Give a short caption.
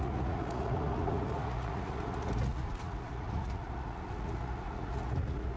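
Road and tyre noise inside the cabin of a Tesla Model X electric SUV accelerating through a curve.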